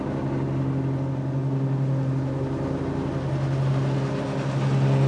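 Zero-turn riding mower's engine running steadily under load while mowing, a constant drone that grows slightly louder near the end.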